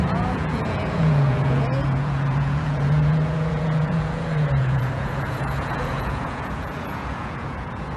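A vehicle engine running close by: a low steady hum that drops in pitch about one and a half seconds in and again about four and a half seconds in, then fades away.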